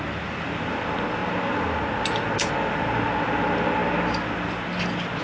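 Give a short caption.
Two sharp clicks of hand crimping pliers closing on crimp terminals on a light's wires.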